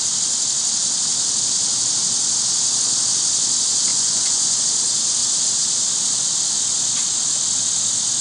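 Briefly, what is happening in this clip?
Chorus of cicadas.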